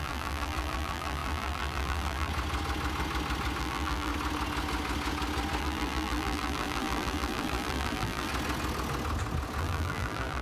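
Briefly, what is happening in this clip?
Tractor engine idling steadily, a continuous even running with a fine rapid rhythm.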